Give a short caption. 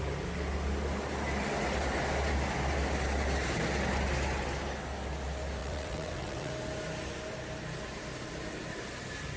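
Engine of a passing road vehicle.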